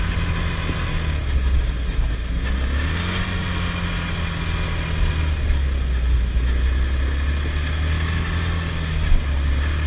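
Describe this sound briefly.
Adly Hurricane 320 quad's engine running under way.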